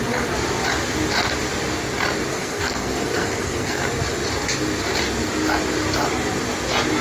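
Scissors snipping through cotton print fabric: irregular short clicks of the blades, about one or two a second, over a steady low background hum.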